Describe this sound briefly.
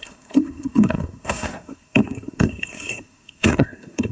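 Elmer's glue slime being squished and stretched in the hands, a string of short wet crackles.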